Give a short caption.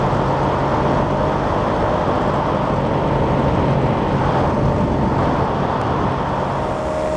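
Paratrike's Simonini two-stroke engine and propeller droning steadily in flight, with wind rushing over the microphone.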